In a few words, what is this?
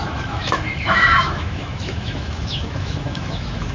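grill utensil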